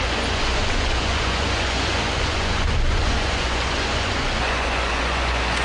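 Wind on the microphone over a steady outdoor hiss, with two stronger gusts of low rumble, about half a second in and around three seconds.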